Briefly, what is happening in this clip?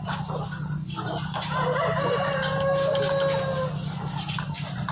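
A shed full of caged white ready-to-lay hens clucking.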